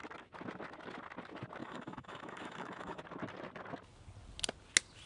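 Dense rustling and clattering of stones and dry forest litter being handled in a rock pile, stopping abruptly about three and a half seconds in; then two sharp clinks near the end.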